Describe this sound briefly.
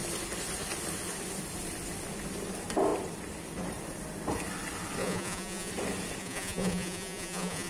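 Ragi poori deep-frying in hot oil in an iron kadai.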